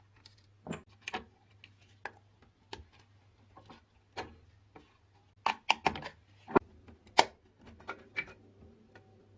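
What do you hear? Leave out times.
Irregular small clicks, taps and scrapes of hand work on a bench grinder's metal switch housing: a screwdriver on the terminal screws and wires being loosened.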